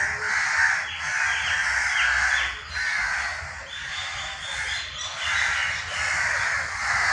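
Birds calling in the trees, a steady run of short harsh calls repeating about twice a second, with a few thin falling chirps above them.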